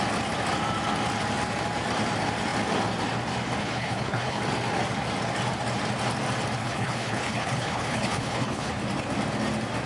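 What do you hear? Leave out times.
Engines of classic parade cars idling and creeping past at walking pace, including a customised 1950s Chevrolet pickup.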